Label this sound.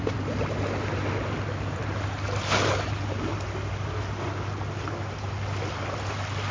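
waves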